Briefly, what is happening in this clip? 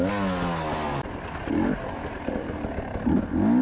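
Enduro motorcycle engine revving while being ridden, its pitch rising and falling over and over with the throttle.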